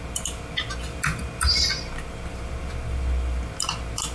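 Scattered sharp clicks of computer mouse and keyboard use: a quick run in the first second and a half, then a few more near the end, with a brief soft rustle between them.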